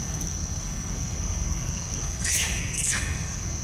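Two short, high-pitched animal calls about half a second apart, a little past the middle, over a steady high insect drone.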